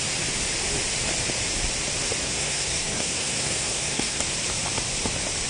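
Steady roar of rushing water from a waterfall, an even unbroken rush at a constant level.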